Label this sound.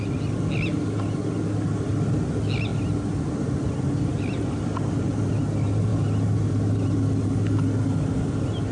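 bird flock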